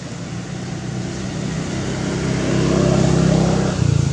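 An engine running steadily. It grows louder over the first three seconds and changes note near the end.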